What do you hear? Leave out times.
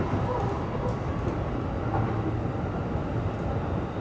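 E531 series electric train running at speed, heard from inside the front car.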